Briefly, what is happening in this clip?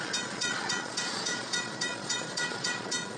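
Empty covered grain hopper cars rolling past close by, their wheels rumbling and clacking on the rails.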